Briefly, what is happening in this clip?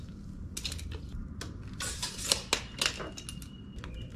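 A few light clicks and taps of a tape measure and pencil on a board.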